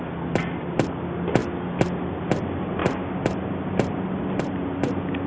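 Sharp ticking clicks, about two a second and slightly uneven in spacing, over a steady low hiss.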